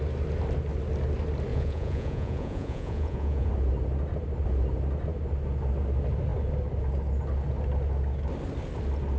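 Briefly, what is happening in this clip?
Diesel engine of heavy earth-moving machinery running steadily, a deep continuous rumble.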